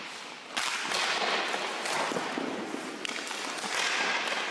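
Hockey skate blades scraping and hissing across rink ice, starting sharply about a second in and surging again later, with a few sharp clacks of sticks and pucks.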